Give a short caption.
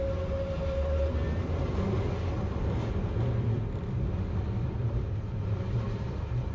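Keihan Ishiyama-Sakamoto Line electric train running on double track, heard from the driver's cab: a steady low rumble of wheels on rail.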